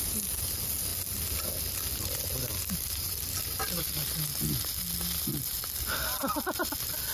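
Lamb chops sizzling steadily on an iron griddle plate heated by a strong fire. Quiet voices sit underneath, with a short burst of voice about six seconds in.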